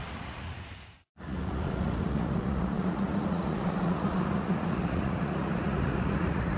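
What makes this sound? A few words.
diesel locomotive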